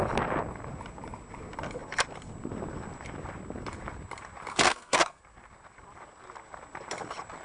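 Footsteps crunching on a dirt trail with gear and clothing rustle. A loud rustle comes at the start, and two sharp cracks come close together about four and a half seconds in.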